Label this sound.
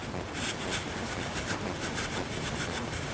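rubbing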